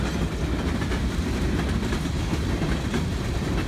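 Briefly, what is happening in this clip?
Kansas City Southern freight train rolling past: a steady, heavy rumble of the cars, with the clickety-clack of wheels over rail joints.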